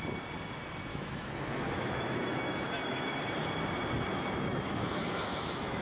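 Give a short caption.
Hudson-Bergen Light Rail car (Kinki Sharyo light rail vehicle) running past close by: a steady loud rumble of wheels on rail with a thin high whine held above it.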